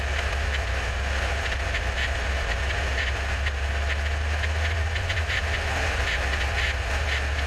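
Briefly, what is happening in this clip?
Car driving at motorway speed: a steady deep rumble of tyres and engine with a lighter road hiss above it.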